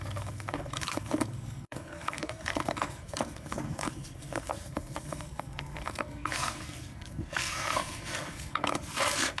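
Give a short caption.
Dry, dusty grey sand being crumbled and sifted through fingers into a bucket: scattered gritty crackles and clicks.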